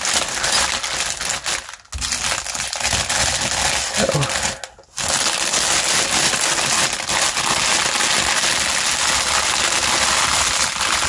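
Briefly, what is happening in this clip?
Clear plastic packaging (a bag of diamond-painting drill packets and the canvas's plastic cover film) crinkling and rustling as it is handled.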